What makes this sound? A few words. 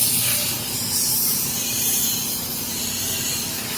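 spray gun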